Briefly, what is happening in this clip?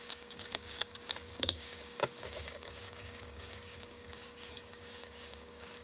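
Hand tool working the cylinder bolts on a motorcycle engine.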